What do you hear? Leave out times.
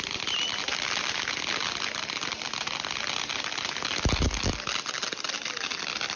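Sparklers and ground fireworks burning with a steady hissing crackle.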